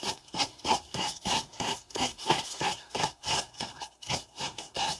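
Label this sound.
paper scraping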